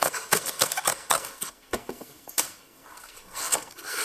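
Tear strip of a cardboard shipping box being pulled open: a quick run of sharp ripping and crackling for about two and a half seconds, then a softer rustle as the flap is lifted near the end.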